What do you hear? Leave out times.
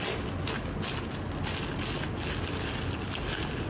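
Plastic bubble wrap crinkling and rustling as hands fold and press it around a boxed toy, with irregular small crackles.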